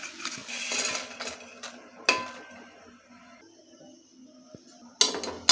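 Stainless-steel pot and ladle clattering and clinking together, with one sharp ringing clink about two seconds in and two louder metal clanks near the end.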